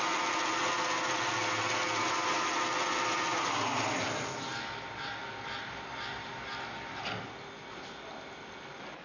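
CNC lathe spindle, driven by a 2 HP motor, running loud with a steady whine, then spinning down with a falling pitch about three and a half seconds in. Afterwards the machine is much quieter: a run of light ticks about two a second, ending in a sharper click, over a low hum.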